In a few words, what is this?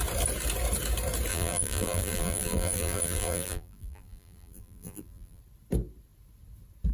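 coffee grinder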